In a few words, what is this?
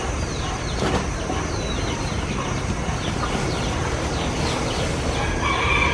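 rooster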